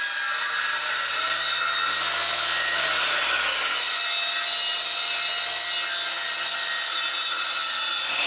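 Power saw cutting through a plywood floor layer, running steadily without a break.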